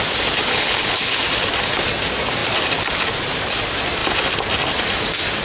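Scattered light clicks and snaps of twigs and leaves as monkeys climb about in a tree, over a steady outdoor hiss.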